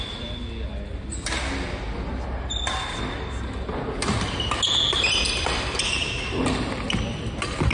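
Badminton doubles rally: court shoes squeaking on the hall floor and rackets striking the shuttlecock. The exchange becomes busy about halfway through and ends in a hard smash near the end, the loudest hit.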